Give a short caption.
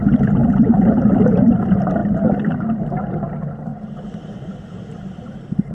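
Scuba diver breathing through a regulator, heard underwater.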